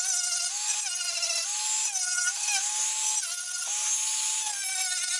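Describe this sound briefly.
Dremel rotary tool with a cut-off disc cutting grooves into a wooden plaque: a steady high whine whose pitch dips briefly again and again as the disc bites into the wood, over a hiss of cutting.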